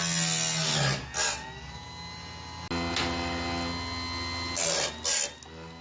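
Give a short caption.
Homemade automatic bandsaw blade sharpener running: an electric chainsaw-sharpener grinding wheel whines steadily.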